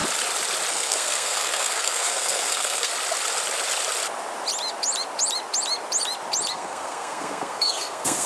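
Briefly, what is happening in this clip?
Water rushing over rocks in a small stream, a steady noise.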